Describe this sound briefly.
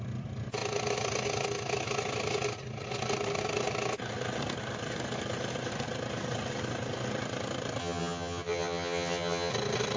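Ryobi 405 mm (16-inch) scroll saw running with a steady motor hum, its reciprocating blade rasping through a thin wooden board. The cutting noise drops away briefly a few times while the motor keeps running.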